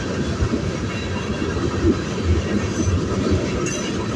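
Freight train tank cars rolling past: a steady rumble of steel wheels on the rails, with a few brief clicks over the rail joints.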